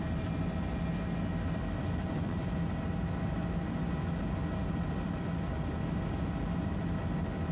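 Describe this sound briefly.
Helicopter engine and rotor noise heard from inside the cabin in flight: a loud, steady drone with a few faint steady whines above it.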